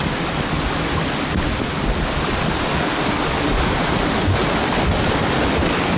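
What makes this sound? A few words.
stream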